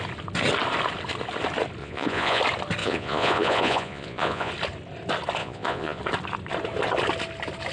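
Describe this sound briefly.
A hoe being driven into waterlogged mud in a flooded paddy field, puddling it.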